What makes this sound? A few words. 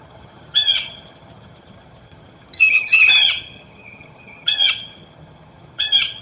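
blue jay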